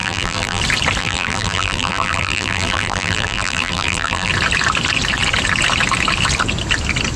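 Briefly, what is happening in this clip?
Whole onion, cut into a flower, sizzling steadily in hot oil with dense small crackles as it fries and starts to brown.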